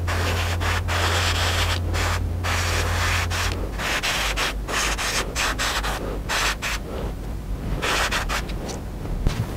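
Airbrush spraying acrylic paint in many short stop-start bursts of hiss.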